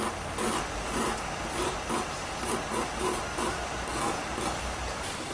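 Pencil sketching on a drawing board: a run of quick, scratchy strokes, about two or three a second, dying away near the end.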